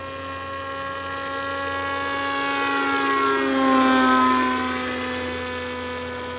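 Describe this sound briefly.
Motor and propeller of a radio-controlled foam model airplane whining steadily in flight.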